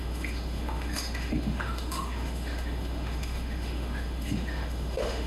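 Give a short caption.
Hands working marinated meat pieces in a bowl, rubbing chermoula marinade into them: faint, scattered wet squelches and small ticks over a low steady hum.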